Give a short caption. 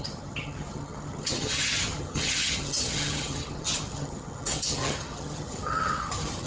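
Soft, scattered sounds of someone tasting a frothy beer from an aluminium can.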